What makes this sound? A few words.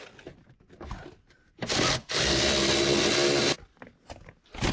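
electric ratchet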